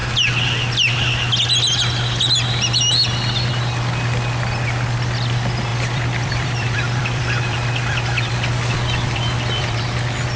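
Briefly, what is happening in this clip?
Birds calling.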